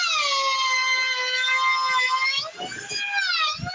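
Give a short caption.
Handheld trim router running under load as it cuts the first shallow pass of a concealed-handle pocket in a door panel, guided around a plywood template. Its high whine keeps sagging and recovering in pitch as the bit is pushed through the cut.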